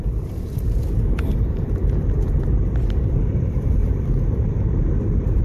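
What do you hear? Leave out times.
Steady low rumble of a moving car.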